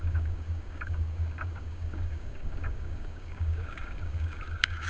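Low, gusting rumble of wind and water on a kayak-mounted camera's microphone, rising and falling, with a few faint clicks, the sharpest near the end.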